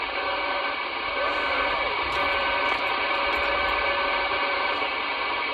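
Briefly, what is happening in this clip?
Midland Alan 9001 CB radio receiving single sideband on the 11-metre band at 27.555 MHz, its speaker giving a steady static hiss with faint whistling tones: an open channel between transmissions.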